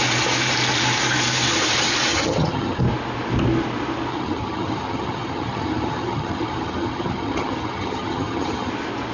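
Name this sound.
water tap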